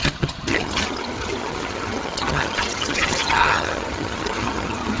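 Small bush stream trickling, with a few sharp knocks in the first second.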